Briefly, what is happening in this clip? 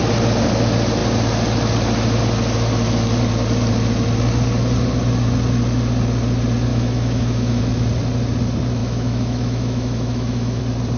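Mahindra 575 XP Plus tractor's four-cylinder diesel engine running steadily while it pulls a rotavator through flooded mud, growing gradually fainter as the tractor moves away.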